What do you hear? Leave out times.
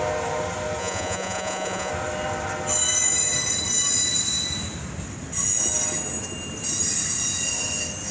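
Freight cars rolling past on steel wheels.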